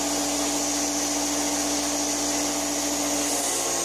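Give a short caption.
Air compressor running with a loud hiss of compressed air being forced through a car's headlight washer hoses to push out the nozzles.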